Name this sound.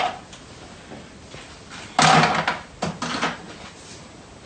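knock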